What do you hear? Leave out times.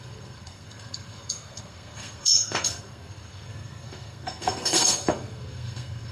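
Hand tools and metal engine parts clinking while a Honda Supra X engine is taken apart by hand.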